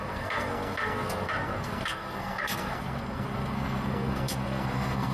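Six ringing hammer blows, about two a second, on a leaf-spring steel axe head held on a steel anvil block. The blows stop about two and a half seconds in, and the low hum of a vehicle engine grows slightly louder.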